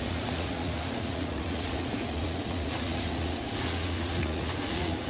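Wind blowing across the camera microphone: a steady low rumble with hiss.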